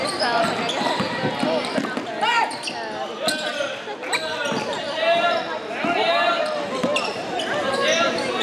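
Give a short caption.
Basketball bouncing on a hardwood gym floor during play, with indistinct shouting voices of players and spectators echoing in the gym.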